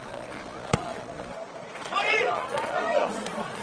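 A single sharp knock about a second in, a football being struck for a free kick, followed by shouting voices around the pitch.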